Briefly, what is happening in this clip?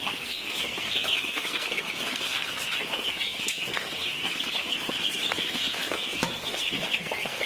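A large flock of ten-day-old chicks peeping all together in a dense, steady chorus.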